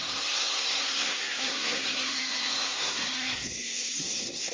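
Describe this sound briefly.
Powered felt buffing wheel spinning with a steady motor hum and hiss as a hammer's steel head is pressed against it for final polishing.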